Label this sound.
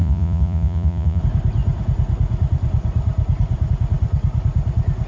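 wind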